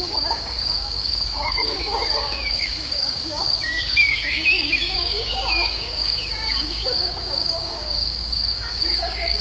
Maribor, Vinarje - after the rain
small valley, after the rain, crickets, birds, distant thunder, voices of nearby houses, a car.
(SD702, AT BP4025)
30 May, ~19:00